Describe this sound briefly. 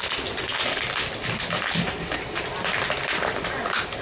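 Plastic snack wrappers crinkling and rustling as packaged cupcakes are torn open and unwrapped.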